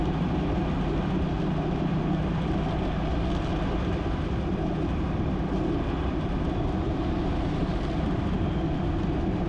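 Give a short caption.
Steady engine and road noise from a moving vehicle, a continuous low hum with a hiss of tyres and air above it.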